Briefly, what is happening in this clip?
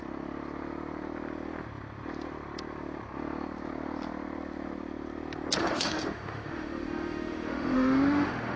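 Off-road motorcycle engine running as the bike rides a rough trail, the revs rising and falling a few times.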